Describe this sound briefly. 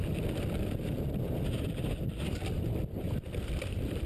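Mountain bike descending a rough dirt firebreak: heavy wind rush on the microphone mixed with the rattle and jolting of tyres and frame over the ground.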